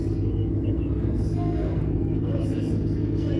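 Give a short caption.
Tuned car engines held at high, steady revs in a rev battle.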